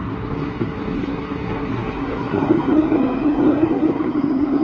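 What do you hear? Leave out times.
Euskotren 900 series electric train approaching through the tunnel and pulling into the underground station.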